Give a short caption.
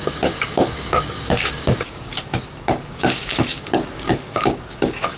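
Hand food preparation on wood: a knife cutting potatoes on a wooden chopping board.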